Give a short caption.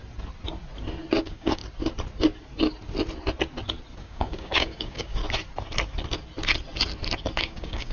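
Mouth sounds of eating by hand: wet chewing and lip smacking of rice, chilli chicken and salted fish, with small squelches and clicks of fingers working the food. The sounds come irregularly.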